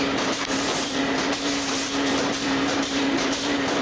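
Milking parlour machinery running: a steady hum from the vacuum system under a fast, uneven run of short hissing pulses from the milking units' pulsators.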